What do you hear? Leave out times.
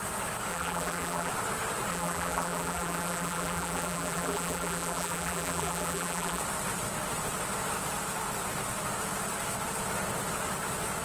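Engine-driven corn sheller running steadily while shelling corn cobs: a continuous, unchanging mechanical din with a high whine over it.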